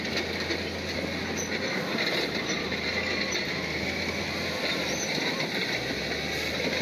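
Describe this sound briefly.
Komatsu crawler bulldozer at work: its diesel engine and steel tracks running steadily and without a break.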